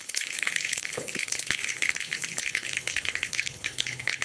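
Mustard seeds spluttering in hot coconut oil in a small pan, with fenugreek seeds just added: a dense, fast run of pops and crackles over a steady sizzle.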